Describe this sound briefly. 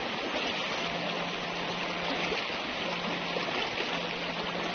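Shallow rocky stream rushing over stones and small rapids, a steady rush of water.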